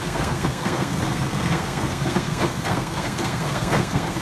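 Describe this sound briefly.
Syntron SyntroFlo vibratory crusher loading feeder running under load.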